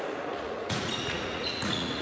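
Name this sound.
volleyball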